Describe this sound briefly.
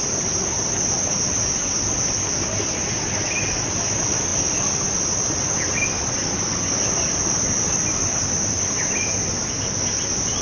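Steady high-pitched drone of insects in the garden, with a few faint short chirps scattered through it.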